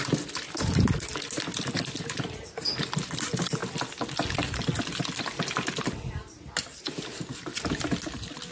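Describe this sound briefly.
Hand whisk beating eggs in a stainless steel bowl: fast, continuous clicking of the wires against the metal with wet sloshing, stopping briefly a few times.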